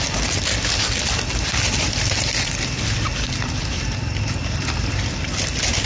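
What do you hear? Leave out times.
Long-tailed macaques walking and scrabbling over dry leaf litter: scattered rustling and crackling of leaves.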